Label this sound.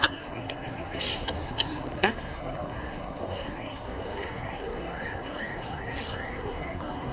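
birds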